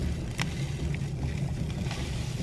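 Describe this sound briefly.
Instant spiced cider powder pouring from a foil drink pouch into a cup: a steady soft hiss of the granules, with a few sharp crinkles of the pouch.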